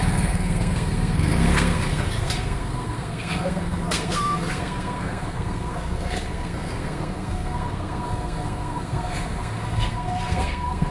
Hulin St., Xinyi Dist. - Traditional markets
7 November 2012, 06:46